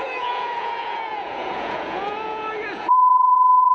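Crowd noise and shouting voices, then about three seconds in a loud, steady single-pitch censor bleep cuts in and blots out everything else, masking a swear word.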